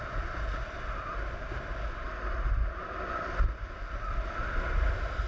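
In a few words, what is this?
skiing crash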